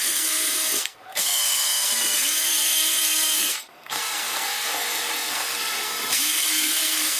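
Handheld power drill drilling holes in an ammo box, its motor whining in four runs with short pauses between them. The pitch sags at the start of some runs, then rises again as the bit cuts.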